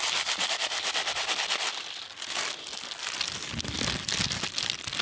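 Dense crackling and rustling of Lay's potato chips being emptied from their foil packets and crushed onto a large steel tray, with the crinkle of the packets.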